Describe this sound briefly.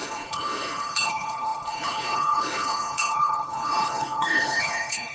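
Wind chimes ringing in the breeze.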